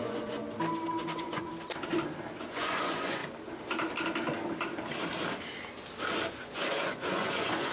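A plywood crosscut sled being pushed back and forth over a cast-iron table saw top, its wooden runners rubbing in the miter slots: a run of uneven swishing rubs, the loudest near the end. The saw is not running.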